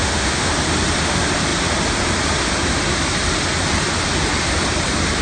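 Waterfall plunging into a pool: a steady, unbroken rush of falling water.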